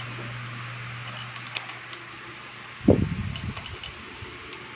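Electric fan running with a steady hiss and a low hum. A few light clicks come in the first half, and a sudden loud thump about three seconds in.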